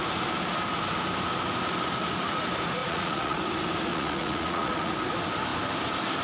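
Steady factory machinery noise: an even mechanical rumble and hiss with a constant high whine, unbroken and without any impact.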